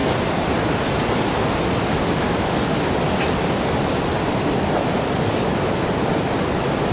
Zenkino (Зенькино) Village, Moscow district, Russian Federation. - Toads in a swamp #9
Near the village there is a swamp that hidden in the tall grass. Toads call on a background of a distant busy road.
Recorded with the XY misc of Zoom H5 recorder by hand.
Центральный федеральный округ, Россия, May 2020